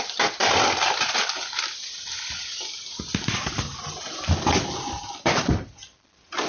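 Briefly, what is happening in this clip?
Foil balloons being struck by spinning ceiling fan blades: the mylar crinkles and slaps in a rapid, uneven rattle of sharp ticks.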